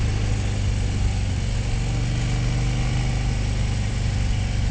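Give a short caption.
Touring motorcycle's engine running steadily while riding along a street, with a few slight swells in throttle.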